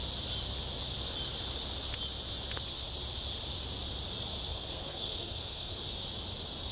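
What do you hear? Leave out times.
Steady late-summer chorus of insects at dusk, an unbroken high-pitched drone with a few faint clicks.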